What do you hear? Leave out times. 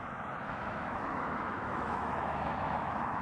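Boeing 777 freighter's GE90 turbofan engines running at taxi thrust, a steady jet rush with a slow swirling, phasing sweep as the aircraft turns.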